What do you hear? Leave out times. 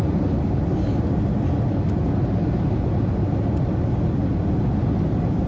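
Airliner cabin noise heard from inside the cabin: a steady, loud, low rumble of engines and airflow.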